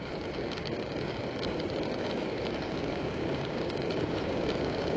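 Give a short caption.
Motorcycle running at road speed.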